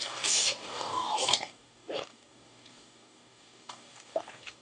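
Close mouth sounds of a person drinking from a glass mug and eating: gulping and breathing for the first second and a half, then a few faint chewing clicks near the end.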